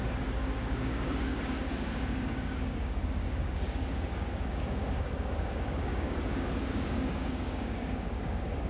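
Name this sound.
steam locomotive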